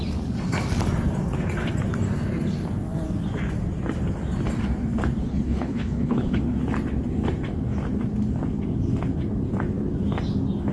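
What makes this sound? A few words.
footsteps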